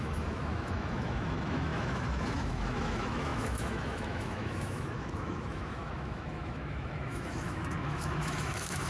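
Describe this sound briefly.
Outdoor road traffic.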